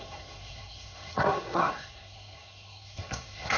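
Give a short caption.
Chopped onion being added to a stainless steel cooking pot, with sharp clinks and knocks of dishware against the pot.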